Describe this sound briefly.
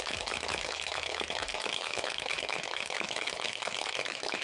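Ice rattling hard inside a stainless steel two-tin cocktail shaker, shaken fast and without a break.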